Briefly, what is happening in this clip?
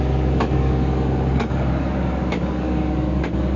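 Hitachi hydraulic excavator's diesel engine running steadily at close range.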